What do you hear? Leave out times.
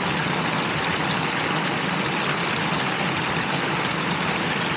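Plaza fountain, water jets pouring from a stone wall into a basin: a steady, even rush of splashing water.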